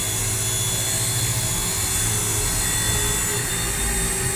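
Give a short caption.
Genius CP V2 micro RC helicopter running.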